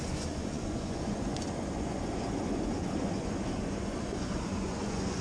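Steady low outdoor rumble, with a few faint light clicks in the first half-second and again about a second in.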